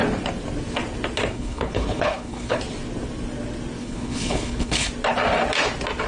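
Hard plastic LEGO Technic pins and beams clicking and knocking as they are handled and pushed together, a scatter of single clicks with a denser clatter of pieces about four and a half seconds in.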